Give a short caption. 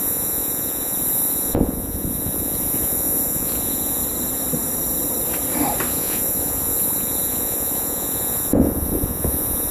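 Distant aerial fireworks shells bursting about 3 km away.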